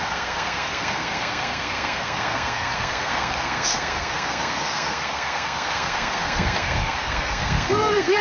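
A bunch of road racing bicycles passing close by: a steady hiss of tyres and rushing air. A brief shout comes about seven and a half seconds in.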